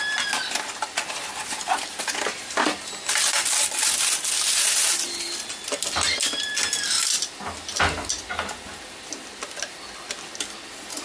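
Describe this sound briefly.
Hookah parts being unpacked and fitted together by hand. Plastic wrapping crinkles in longer rustling bursts, and hard parts click and clink as they are set down on a glass tabletop and pressed into place.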